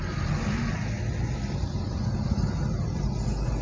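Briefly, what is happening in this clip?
Road noise heard from inside a moving car: a steady low rumble of engine and tyres.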